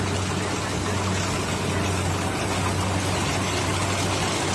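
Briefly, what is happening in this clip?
Rice combine harvester running steadily as it cuts rice, its engine giving a constant low hum under the clatter of the machinery.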